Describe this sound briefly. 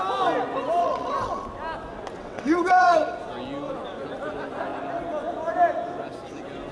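Several men shouting over crowd chatter in a large hall.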